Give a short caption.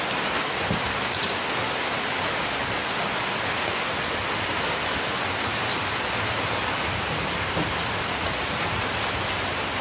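Steady, even hiss with scattered small clicks and taps from a screwdriver and plastic parts as a smart lamp speaker's base is screwed and fitted back on.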